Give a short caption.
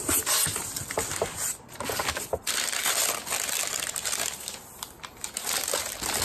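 Cardboard box being unpacked: packing tape slit with a knife, flaps pulled open, and crumpled newspaper and paper wrapping crinkling as it is pulled out, with irregular rustles and small knocks throughout.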